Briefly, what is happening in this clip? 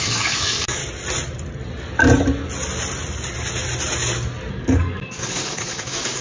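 Hot oil sizzling loudly around a whole fish frying in a wok.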